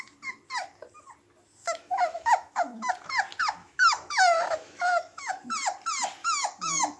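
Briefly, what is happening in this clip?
A litter of puppies about four weeks old whining and yelping: a few faint calls.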